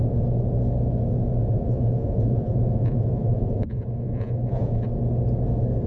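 Steady low rumble with a constant low hum, a few faint clicks, and a brief drop about halfway through.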